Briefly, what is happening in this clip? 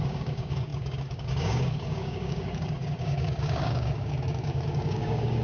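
Race pickup trucks' engines idling loudly at close range, with a few short throttle blips.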